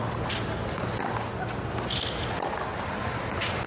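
Sharp knocks of a tennis ball being struck and bounced, about six at irregular spacing, with shoes scuffing on the clay court under a steady low background of the crowd.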